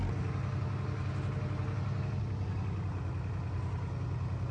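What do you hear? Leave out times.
Heavy diesel engine of earthmoving machinery running under changing load.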